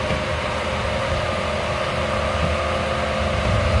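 A steady low hum with faint steady tones, and one sharp knock near the end as a dough-wrapped burger is set down on a steel plate.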